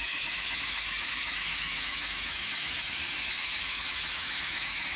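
N gauge model train rolling along the track, a steady rattling whir of small wheels and motor.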